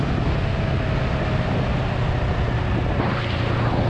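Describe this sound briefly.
KTM 690 Enduro R's single-cylinder four-stroke engine running under way, its pitch rising and falling several times with the throttle, over a steady rush of wind and road noise.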